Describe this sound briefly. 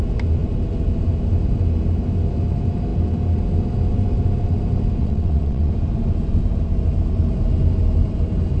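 A car's engine and tyres rumbling steadily while driving on a paved road, heard from inside the cabin, with a faint steady whine that drifts slightly in pitch.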